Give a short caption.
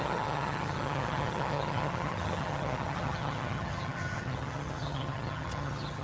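Outdoor ambience.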